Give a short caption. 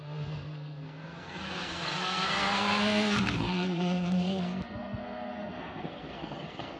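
Rally car engine at hard throttle as the car approaches.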